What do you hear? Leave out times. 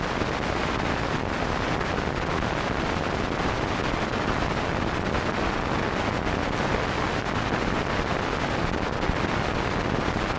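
Steady faint hiss with scattered small crackles and clicks: the empty soundtrack of a silent amateur film transfer, with no sound of the trains themselves.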